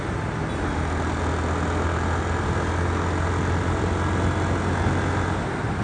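Motorcycle riding at speed on a road: a steady low engine hum under continuous wind and road noise.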